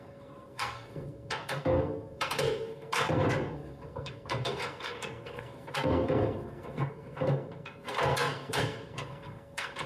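Irregular metal clanks, taps and scrapes as a pellet grill's hopper is shifted against the steel grill body and its bolts are lined up and started by hand.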